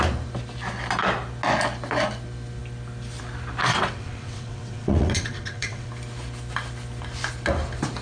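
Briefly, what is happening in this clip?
Hand tools clinking and knocking on a wooden workbench as they are picked through and a wooden half-hull model on its plywood board is handled, in irregular separate knocks. A steady low hum runs underneath.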